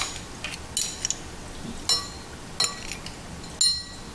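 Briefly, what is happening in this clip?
Metal spoons clinking and tapping against a metal ring mold, ceramic plates and a stainless steel pan while food is plated: a string of short, ringing clinks.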